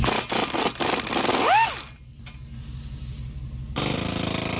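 Impact wrench hammering in short bursts as it loosens a bolt on a car's front steering knuckle. About four seconds in, the sound switches abruptly to a louder steady noise.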